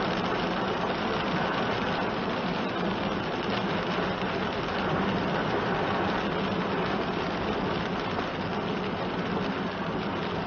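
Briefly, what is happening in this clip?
Steady road noise heard inside a kei van's cabin while driving in rain: tyres hissing on wet asphalt over a low engine drone, with rain on the car.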